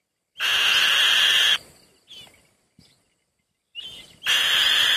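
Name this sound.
kite chick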